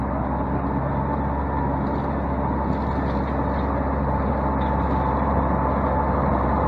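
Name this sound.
tractor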